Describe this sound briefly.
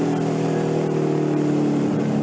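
Ford 5.0L Coyote V8 in a Mustang race car running hard on track, heard from inside the car.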